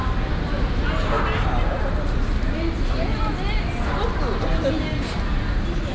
Ln., Sec., Zhongxiao E. Rd., Xinyi Dist., Taipei City - holiday
holiday, traffic sound, Many tourists
Taipei City, Taiwan, 18 December, ~15:00